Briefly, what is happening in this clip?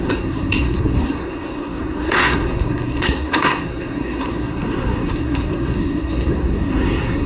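A metal fork clinking and scraping against a metal roasting pan as chicken pieces are turned over in their sauce.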